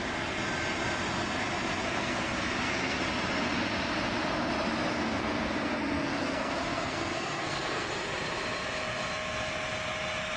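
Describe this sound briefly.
Airbus A320 jet engines on final approach and landing.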